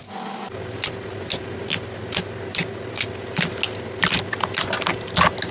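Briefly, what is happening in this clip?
Hands playing with slime: a dense run of crunchy crackling as crumbly green slime is squeezed and kneaded.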